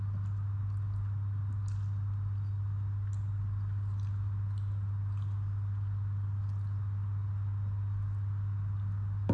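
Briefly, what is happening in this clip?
Eating by hand: faint squishes and smacks of rice and curry being mixed and chewed, over a steady low hum.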